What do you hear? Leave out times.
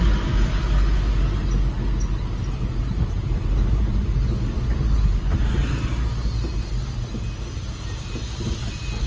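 Engine and road rumble heard from inside the cab of a Suzuki pickup driving in city traffic.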